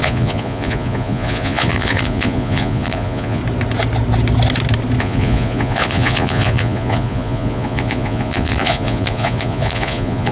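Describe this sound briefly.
Bursts of small plastic clicks and rattles as the 1979 Kenner Alien figure's mechanical jaws are worked by hand, coming in short clusters over a faint low hum.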